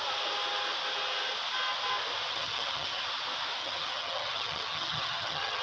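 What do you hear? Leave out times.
Heavy rain falling steadily, a dense even hiss of a downpour on a street.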